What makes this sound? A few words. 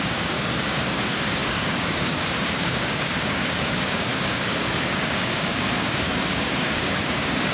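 waterfall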